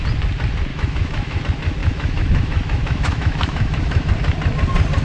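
Engine of a motorised cart running steadily with a repeated low thumping, mixed with the low rumble of wind buffeting the camera microphone as the bike rides along.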